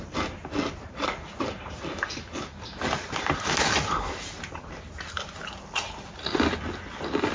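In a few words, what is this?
potato chips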